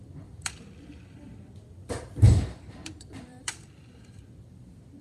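Scattered sharp clicks and taps close to the microphone, about half a dozen over a few seconds, with a louder thump and rustle about two seconds in.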